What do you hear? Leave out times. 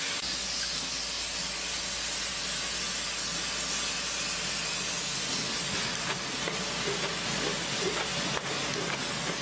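Automatic motor-oil filling and capping line running: a steady hiss with a faint machine hum underneath.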